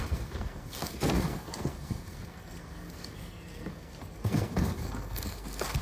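Cardboard boxes being handled and moved, with a few dull thumps and knocks spread through, the loudest pair about four seconds in.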